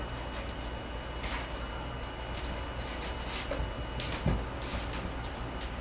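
Norfolk Terrier puppies scampering on a tile floor: faint scratching and pattering of small claws, with a soft thump about four and a half seconds in.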